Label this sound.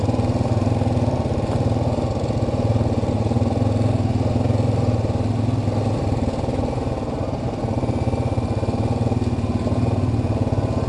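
ATV engine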